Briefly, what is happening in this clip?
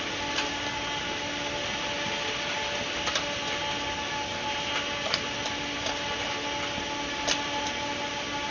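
Scattered small metallic clicks and taps as bolts and nuts are fitted through a bicycle's rear sprocket, over a steady mechanical hum.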